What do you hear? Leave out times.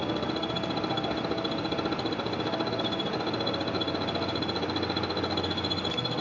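Milling machine running a homemade single-point fly cutter across the face of a steel beam: the rapid, hammering chatter of the interrupted cut over a steady high whine from the machine, sped up fourfold.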